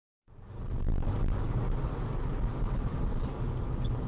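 Silence for about half a second, then the steady low rumble of a car driving on the road, heard from a dashcam inside the car.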